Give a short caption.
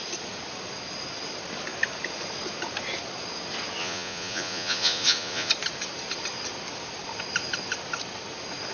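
Steady high-pitched insect drone made of two thin tones, with scattered sharp clicks and crackles.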